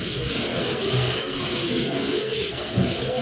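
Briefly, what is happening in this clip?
A yellow eraser block scrubbing a whiteboard clean: a steady rubbing hiss made of quick, even back-and-forth strokes.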